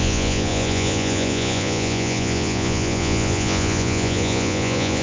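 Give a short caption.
Portable fire pump engine running steadily at high revs, pumping water from the tank out through the attack hoses.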